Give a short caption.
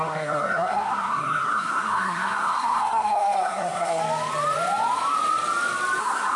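Several rescue-vehicle sirens wailing at once, out of step with each other.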